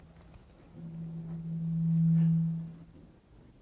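Low feedback howl from a lapel microphone through the room's PA: one steady low tone that swells for about two seconds and then fades away.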